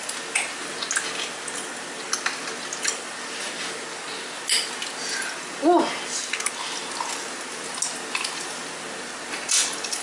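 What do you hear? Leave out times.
Close-up mouth sounds of eating chicken wings: scattered wet smacks and clicks from chewing and sucking meat and fingers.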